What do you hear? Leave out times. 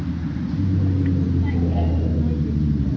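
Road traffic passing on the street.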